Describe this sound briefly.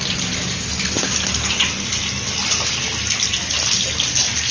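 A toddler splashing his hands in water in a large aluminium basin: an ongoing slosh with irregular splashes and slaps.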